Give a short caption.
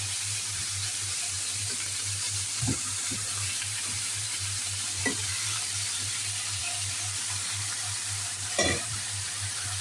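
Raw bone-in meat chops frying in butter in a hot nonstick pan: a steady sizzle that starts suddenly as the meat goes in. A few short knocks sound as more chops are laid into the pan.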